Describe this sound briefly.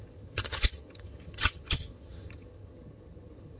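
Airsoft pistols firing BBs at a target box: a long series of sharp pops and clicks, mostly single shots with some quick strings, the cheap spring toy pistols cocked by racking the slide.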